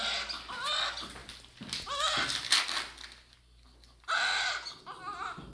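Newborn baby crying, a string of short wails with a lull of about a second in the middle.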